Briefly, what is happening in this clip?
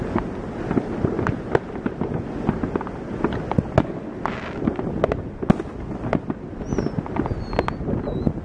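Many fireworks going off at once, near and far.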